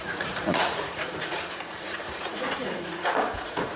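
Creased paper being handled and folded by hand, with a few crisp snaps: one sharp one near the start and two more near the end.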